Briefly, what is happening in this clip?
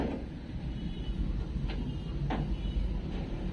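Mitsubishi L300 door lock mechanism being refitted by hand inside the steel door shell: a few scattered metallic clicks and knocks.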